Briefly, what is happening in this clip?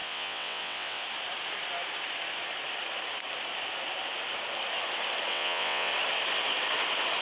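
Large-scale garden railway trains running past on outdoor track: a steady rushing noise that swells as a train comes close.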